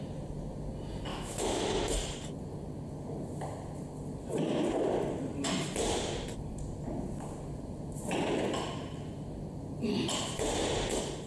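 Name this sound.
barbell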